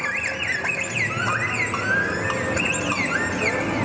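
Đàn nhị, the Vietnamese two-string bowed fiddle, played with quick sliding glides that rise and fall in pitch, one note sweeping into the next.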